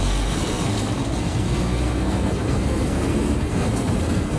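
Historic tram running along the track, heard from the cab: a steady low rumble of wheels on rails and running gear.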